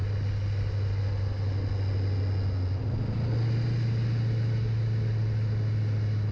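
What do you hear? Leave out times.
LLY Duramax 6.6-litre turbodiesel V8 heard at its tailpipe while the truck drives: a steady exhaust drone whose pitch steps up and down a few times as engine speed changes. A high rushing hiss rises over it for long stretches.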